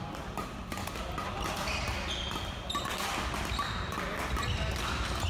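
Badminton hall sounds: shuttlecocks struck on several courts as sharp clicks, and sneakers squeaking on the wooden court floor, with one loud squeak near the end.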